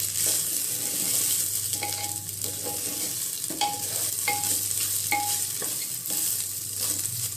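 Raw rice grains frying in ghee and oil in an aluminium pressure cooker, sizzling steadily as a wooden spatula stirs and scrapes them. Several times the spatula knocks against the pot, each knock with a short metallic ring.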